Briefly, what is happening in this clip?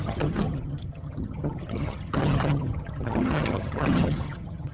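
Wind buffeting the microphone and water slapping against the hull of a drifting fishing boat, in irregular gusts and splashes over a low rumble.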